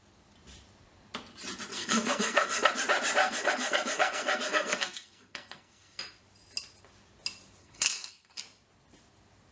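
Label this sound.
hand saw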